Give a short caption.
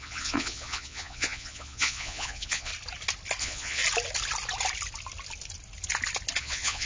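Hands sloshing and splashing through shallow muddy water in a gathered fishing net, with water trickling and dribbling, as fish are picked out by hand. Irregular sharp splashes and clicks.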